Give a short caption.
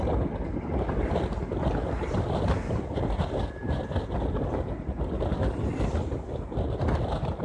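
Wind buffeting the microphone through the open window of a moving vehicle at highway speed, mixed with road and engine noise.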